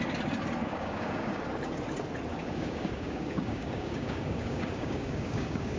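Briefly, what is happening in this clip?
A diesel train running close by, its engine and wheels sounding together, growing steadily louder as it approaches.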